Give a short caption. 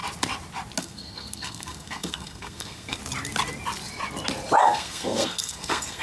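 A dog panting softly, with scattered light clicks.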